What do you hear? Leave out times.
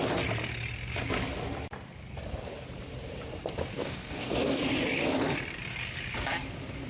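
Mountain bikes passing over dirt jumps and berms.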